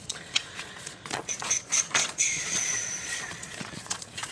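Paper planner pages and a clear plastic zippered pouch being handled: light rustles and small taps, with a faint thin high tone about one and a half seconds in.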